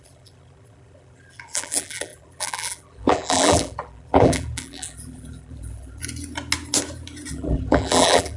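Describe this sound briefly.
Small wooden kumiko pieces being worked and handled by hand: irregular taps, clicks and short scraping rubs with pauses between them, over a faint steady low hum.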